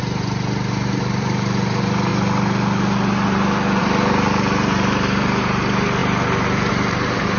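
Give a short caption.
Yardworks self-propelled gas lawn mower running steadily while cutting grass.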